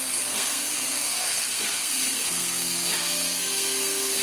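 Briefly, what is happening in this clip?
Coil tattoo machine buzzing steadily as the artist runs the needle into the skin of a forearm.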